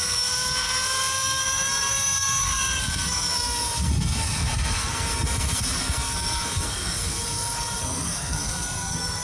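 Blade 200 SR X electric RC helicopter flying: a steady high motor-and-rotor whine whose pitch drifts gently up and down, with a low rumble on the microphone about three and a half to five and a half seconds in.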